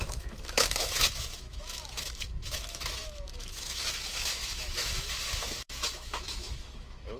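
Cardboard box being handled and rubbed, a continuous rustling, crackling scrape that is loudest about a second in. The sound cuts out for an instant near six seconds.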